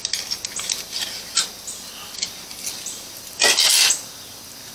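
A thin carburetor jet-cleaning wire is worked back and forth in a small-engine carburetor's fuel port, reaming gunk out of it, with faint metallic clicks and scrapes and the clink of the kit's other wires. There is a louder brief scrape about three and a half seconds in.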